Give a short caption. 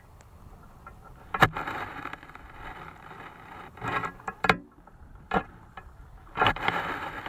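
Lake water sloshing and splashing close by in irregular surges, with a few sharp knocks.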